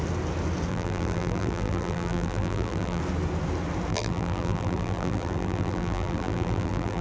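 Chana flour batter sizzling in hot oil on an iron tawa, over a steady low hum, with a single sharp click about three and a half seconds in.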